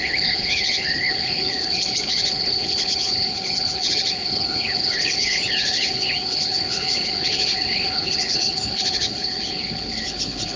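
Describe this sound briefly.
A steady high-pitched insect trill, with birds chirping and calling over it throughout.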